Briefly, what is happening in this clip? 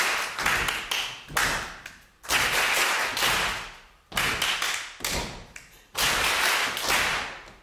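Hand clapping in call and response: one person claps short rhythms and a roomful of people claps them back.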